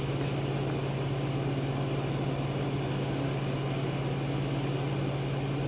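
A steady low-pitched hum that does not change.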